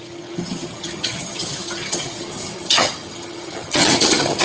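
Water running from a tap into a kitchen sink while metal pans and bowls are washed and moved, with one sharp metallic clank about three seconds in and a quick run of clattering knocks near the end.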